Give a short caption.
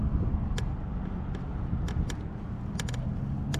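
Road traffic passing nearby: a steady low rumble with engine tones that rise and fall as cars go by, and scattered sharp clicks.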